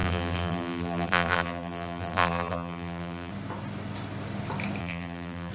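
Chopsticks clicking and tapping against porcelain rice bowls and plates while people eat, with two louder short noisy stretches about one and two seconds in, over a steady low hum.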